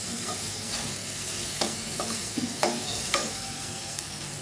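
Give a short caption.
Sliced onions and ginger-garlic paste sizzling in hot oil in a metal karahi.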